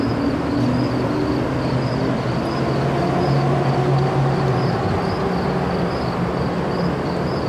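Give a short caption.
Steady low rumble and hum of a freight train's last cars rolling away along the track.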